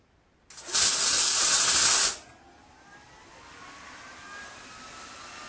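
Electric arc welder laying a tack weld on a steel leg of a striking anvil: about half a second in, the arc strikes with a crackle and runs as a loud steady hiss for about a second and a half, then cuts off sharply. A fainter steady whir follows, slowly rising in pitch.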